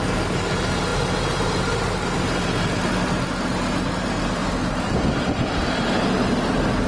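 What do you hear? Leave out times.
BMW Z3 2.3's 2.5-litre straight-six engine idling steadily, freshly tuned up with new plugs, water pump, belts and motor mounts.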